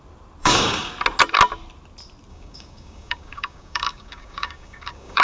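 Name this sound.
rifle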